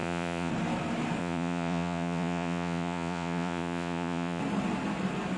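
Plastic-waste shredder machine running steadily: a loud, even mechanical noise with a constant low hum.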